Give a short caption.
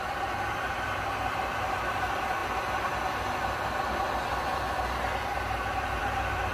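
Wagner Furno 550 heat gun running steadily, its fan blowing air with a steady whine.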